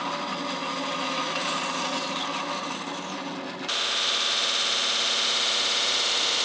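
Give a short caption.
Band saw cutting wooden knife-handle scales: a steady motor hum under the rasp of the blade through the wood.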